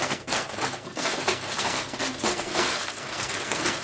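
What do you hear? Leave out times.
Aluminium foil crinkling and crackling as hands fold, scrunch and press it tightly into a wrapped parcel. The crackling goes almost without a break, with a few short pauses.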